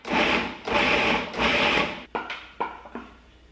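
Food processor pulsing a bowl packed with raw cauliflower florets into rice-sized bits: four short bursts of the motor and blade chopping, each about half a second, followed by a few lighter clicks.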